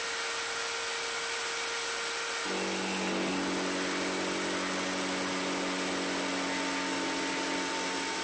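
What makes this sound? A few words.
power tool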